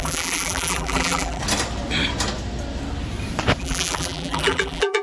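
Empty wire shopping cart rolling over a store floor, its metal basket rattling and clinking over the rumble of the wheels. Near the end this cuts off abruptly and a fast run of ringing cowbell-like strikes begins.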